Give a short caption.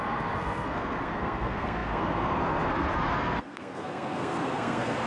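Road traffic noise: a steady rushing sound of cars on a street.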